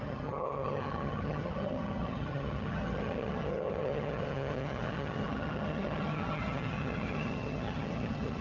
Carrer de Mallorca, Barcelona, España - Lockdown: Ambient noise
Made from a building during lockdown. People talking, cars, birds, dogs.